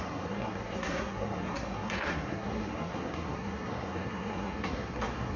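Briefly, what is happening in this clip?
Chopsticks clicking and knocking against a stainless steel pot, about six short sharp taps.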